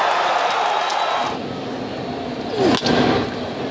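Ballpark crowd noise that cuts off about one and a half seconds in to a quieter stadium background; about three seconds in, a single sharp crack of a wooden bat hitting a baseball.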